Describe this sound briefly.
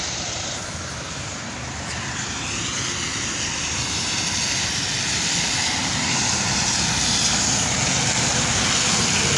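Street traffic on a wet road: trolleybuses and cars passing, their tyres hissing on the wet asphalt.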